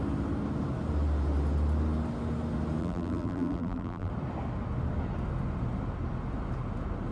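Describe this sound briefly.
Inside a GV-E400 diesel-electric railcar under way: a steady diesel engine drone over wheel-on-rail running noise.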